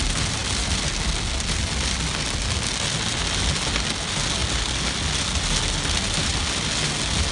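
Heavy rain falling on a car's windshield and roof, heard from inside the moving car as a steady hiss. Under it runs a low rumble of the car on the wet road.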